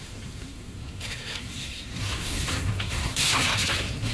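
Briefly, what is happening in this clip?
Sheets of paper rustling and sliding as drawings are handled and swapped.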